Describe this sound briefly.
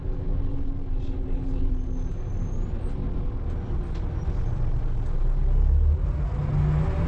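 Scania L94UB city bus heard from inside the rear of the cabin: its rear-mounted 9-litre five-cylinder engine running under a steady low rumble as the bus drives.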